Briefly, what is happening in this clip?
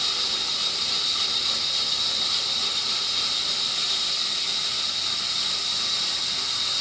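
Large sawmill circular saw running steadily with a high whine while ripping a slab of wet rain tree wood.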